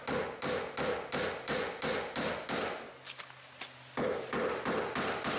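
A hammer driving nails into the frame of a sliding glass door, struck in quick even blows: about four a second, a break of about a second a little past two and a half seconds in, then a faster run of about five a second.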